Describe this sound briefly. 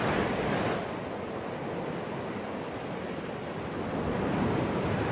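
Ocean surf washing onto a beach.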